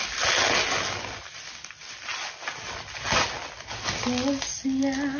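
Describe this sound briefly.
Clear plastic packaging crinkling and rustling as a parcel is unwrapped by hand, with several sharper crackles.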